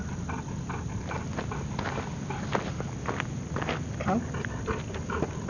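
Footsteps crunching on gravelly dirt, in a run of irregular steps.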